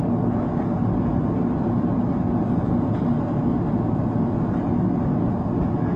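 Steady low background hum and rumble of room noise, with no distinct event.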